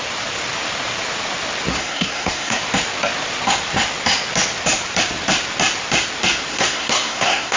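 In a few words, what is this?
hand tool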